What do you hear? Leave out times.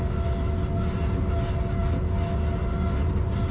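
Train running along the track at a steady speed: a continuous loud rumble with a few steady hum tones at fixed pitch that hardly change.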